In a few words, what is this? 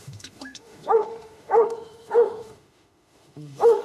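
dog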